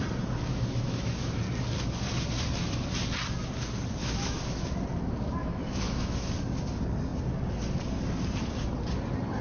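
Metal shopping cart rolling across a hard store floor: a steady low rumble from the wheels, with a few brief rattles of the wire basket in the middle.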